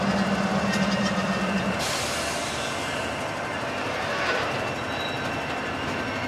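Caboose and flatcars of a slow-moving freight train rolling past, wheels running steadily on the rails. A low pulsing hum stops about one and a half seconds in, a high hiss sets in at the same moment, and a brief falling squeal comes near four and a half seconds in.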